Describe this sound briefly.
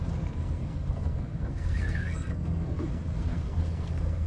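Wind buffeting the microphone and water slapping against the hull of a small anchored boat, a steady low rumble throughout.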